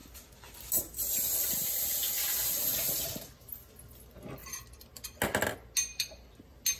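A steady rush of running water lasting about two and a half seconds and stopping abruptly, then several sharp clinks and knocks, with the loudest about five seconds in.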